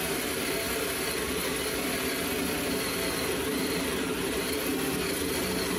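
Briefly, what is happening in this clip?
Power drill running steadily under load, boring through the front-end metal plate. The bit is hard to get started and wants to walk on the metal.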